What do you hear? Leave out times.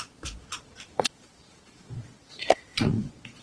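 Scattered clicks, knocks and rustles of kitchen food preparation.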